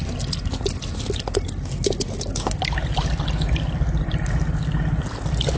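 Shallow water trickling and dripping over a ramp of bamboo slats in a fish trap, with many small sharp splashes and clicks as fish flop on the wet bamboo, over a steady low rumble.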